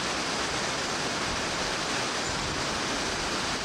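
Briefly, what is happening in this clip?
Steady rush of flowing river water from the Sorgue.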